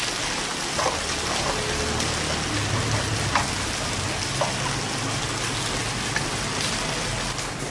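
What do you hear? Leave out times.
Chopsticks tossing dressed braised pig's head meat and chopped greens in a stainless steel bowl, with scattered clicks of the chopsticks against the metal, over a steady hiss.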